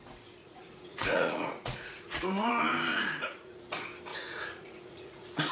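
A man coughing and gagging with fizzing baking soda and vinegar in his mouth. There is a harsh cough about a second in, a drawn-out gagging groan around the middle, and another cough near the end.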